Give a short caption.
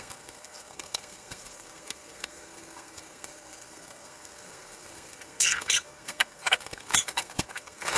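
Paintbrush scratching and swishing against metal vise parts in several short bursts of strokes.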